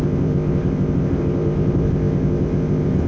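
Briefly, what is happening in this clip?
Steady cabin noise of an Airbus A330 descending to land, heard inside the cabin beside the wing engine: a low rumble of the turbofan and rushing air, with a faint steady whine above it.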